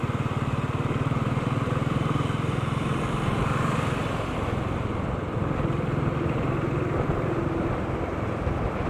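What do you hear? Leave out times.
A motorcycle engine running steadily in traffic, heard from the rider's seat, with a low engine hum under wind and road noise.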